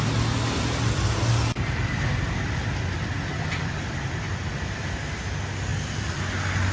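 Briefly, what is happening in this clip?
Road traffic noise: a steady low rumble of vehicle engines and tyres, with no voices.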